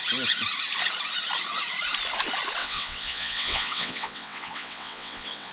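Water trickling and splashing as a hooked fish is drawn in on a spinning rod, with birds chirping throughout.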